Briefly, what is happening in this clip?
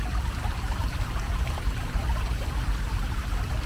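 A bell-shaped fountain jet splashing steadily onto its grated basin, with a low rumble underneath.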